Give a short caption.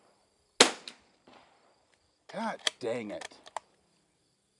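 Christensen Arms Ranger 22 bolt-action .22 rimfire rifle firing RWS R50 ammunition.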